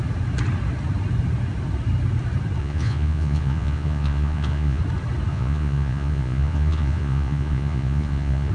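Steady low rumble of a dance studio's ventilation system, with a few faint taps.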